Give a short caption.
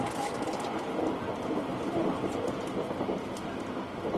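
Limited Express Thunderbird electric train running, heard from inside the passenger car.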